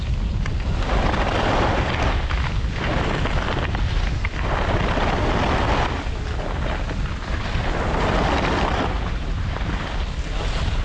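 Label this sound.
skis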